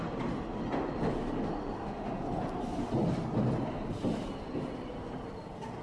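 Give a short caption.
Subway train running along the track.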